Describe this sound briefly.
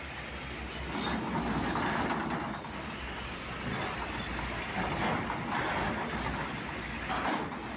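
Loaded cargo truck's diesel engine running as the truck rolls slowly up a ferry's steel-grated loading ramp. The ramp plates clank and rattle under its wheels again and again.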